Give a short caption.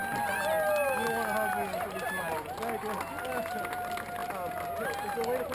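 Spectators shouting and cheering runners on at a finish line: long held calls over crowd chatter.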